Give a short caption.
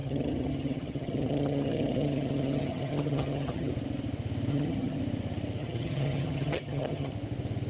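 Quad bike (ATV) engine running at low speed under load, its revs rising and falling as it crawls over rough ground.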